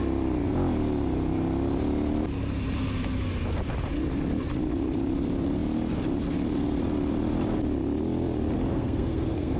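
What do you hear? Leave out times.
KTM 1090 Adventure R's V-twin engine, fitted with a Remus exhaust, heard from on board while riding. The revs climb and drop again and again as the throttle opens and closes.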